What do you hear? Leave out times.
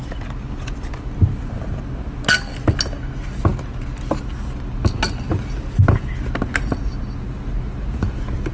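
A Nikon Nikomat film SLR being worked by hand: a run of sharp mechanical clicks from its metal-bladed focal-plane shutter firing and its film-advance lever being cocked.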